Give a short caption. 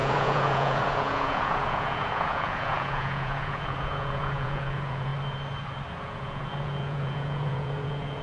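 Twin-engine propeller airplane passing low overhead on landing approach.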